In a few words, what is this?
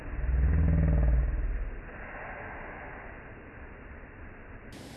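vehicle engine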